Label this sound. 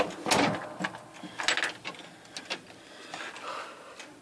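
tractor engine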